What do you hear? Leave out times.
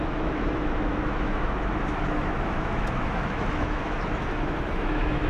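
Boeing 787-9 airliner's jet engines running at low taxi power as it rolls slowly past.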